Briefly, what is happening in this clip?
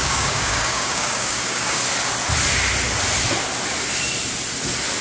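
Fadal VMC4020 vertical machining center running.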